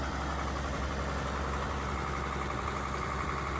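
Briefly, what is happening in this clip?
Case 970 tractor's six-cylinder 401 cubic inch diesel engine idling steadily.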